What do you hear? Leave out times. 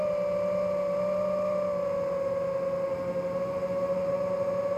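FPV racing quadcopter's brushless motors and propellers whining steadily.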